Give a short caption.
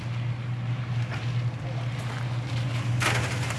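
Portable drum concrete mixer running with a steady low motor hum, its turning drum churning the mix with a gritty rattle.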